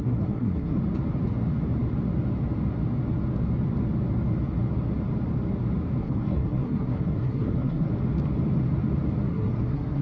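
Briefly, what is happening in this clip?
Jet airliner cabin noise on final approach, heard from a window seat beside the engine: a steady, low rumble of engines and airflow with no change.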